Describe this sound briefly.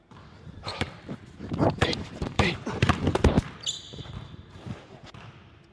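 Basketball dribbled and bouncing on a hardwood gym floor in a run of sharp, irregular thuds. Short high sneaker squeaks come in now and then among the bounces.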